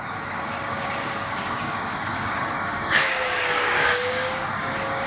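IPC LP 1/12 dry vacuum cleaner running steadily, its motor whining under the rush of air as the hose nozzle sucks against a cloth filter. About three seconds in there is a sudden louder gust of air, and the motor's pitch dips slightly soon after.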